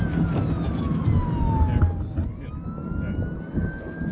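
A police siren wailing: its pitch falls slowly for about two seconds, then climbs again, over a low steady rumble.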